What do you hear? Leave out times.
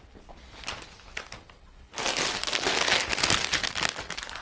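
Crinkling and rustling of packaging being handled.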